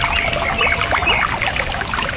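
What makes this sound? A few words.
water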